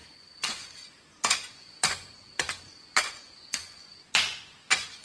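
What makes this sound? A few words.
tapping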